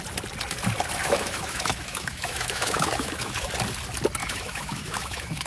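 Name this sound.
fish splashing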